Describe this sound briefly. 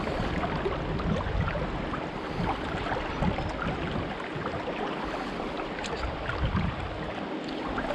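River water flowing and babbling, a steady rush dotted with small splashes, with intermittent low rumbles underneath.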